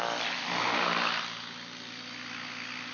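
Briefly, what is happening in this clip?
Thunder Tiger Raptor E700 electric RC helicopter flying: motor whine and rotor blade noise that swell and shift in pitch as it manoeuvres.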